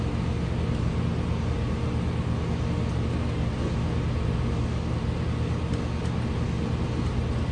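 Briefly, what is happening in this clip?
A steady low mechanical hum.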